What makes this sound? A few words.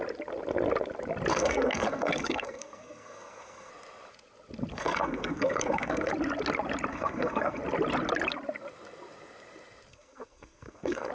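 scuba bubbles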